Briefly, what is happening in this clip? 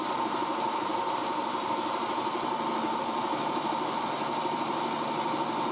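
Milling machine cutting a steel disc with an end mill: a steady spindle whine over continuous cutting noise.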